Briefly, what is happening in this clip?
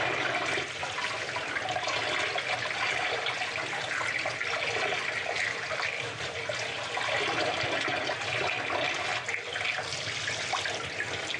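Kitchen tap running in a steady stream, the water splashing over hands and into a metal sink as they rub and rinse under it.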